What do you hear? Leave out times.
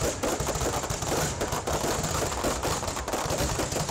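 Aerial fireworks display.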